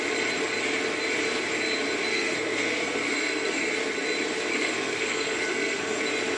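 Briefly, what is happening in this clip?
Metal lathe running steadily while turning a phosphor bronze bushing with a carbide-tipped tool. It makes an even machine hum with a higher whine that does not change.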